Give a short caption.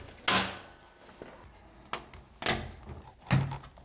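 Locking pieces and little cover caps being pushed into the metal wall profiles of a sliding shower enclosure, which locks the enclosure in place: a series of about eight sharp clicks and knocks, some with a dull thud.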